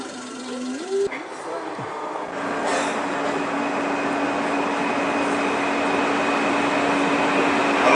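Metro train running, heard from inside the carriage: a steady rushing noise with a constant hum and a faint high whine, which cuts off suddenly near the end.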